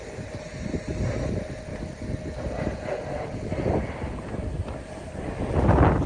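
BMW 3 Series 2.0 engine idling steadily, with wind gusting on the microphone.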